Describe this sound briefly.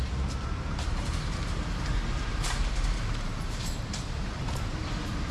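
Street ambience of city traffic: a steady low rumble with a few scattered sharp clicks and faint passing tones.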